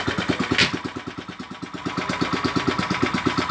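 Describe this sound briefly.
A new Loncin 10 HP single-cylinder petrol engine being test-run on the bench.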